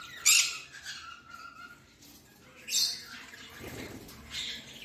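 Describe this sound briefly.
Budgerigars chirping and chattering: scattered sharp chirps and short bursts of warbling chatter.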